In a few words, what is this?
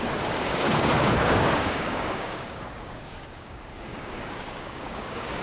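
waves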